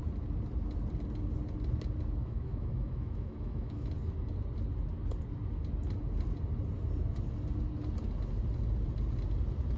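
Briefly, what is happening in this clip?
Steady low rumble of a car driving in city traffic, heard from inside the cabin: engine and road noise, with a faint hum that comes and goes.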